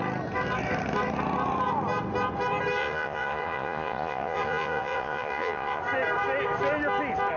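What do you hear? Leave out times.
Several car horns honking at once, their steady tones overlapping, over road traffic and people's voices.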